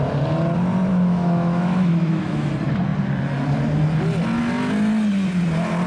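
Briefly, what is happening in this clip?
Talbot Sunbeam rally car's engine revving hard on a tight stage, its note rising and falling over and over as the driver accelerates and lifts through the bends.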